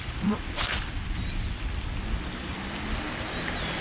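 A fishing rod whipped through the air on a cast, one short sharp swish about a second in, over a steady low rumble of wind on the microphone.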